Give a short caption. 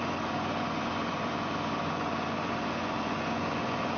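Cessna 182's single piston engine and propeller running steadily in flight, heard from inside the cockpit as an even drone made up of several steady tones.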